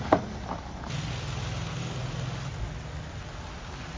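A single sharp click, then from about a second in a Chevrolet SUV's engine running with a steady low hum.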